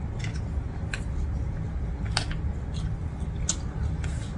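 Close-up eating sounds: a person chewing, with about five sharp wet clicks spread through, over a steady low hum.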